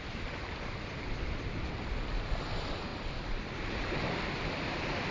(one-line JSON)
{"title": "Donghe Township, Taitung County - At the seaside", "date": "2014-09-06 10:03:00", "description": "The weather is very hot, Sound waves", "latitude": "22.83", "longitude": "121.19", "altitude": "6", "timezone": "Asia/Taipei"}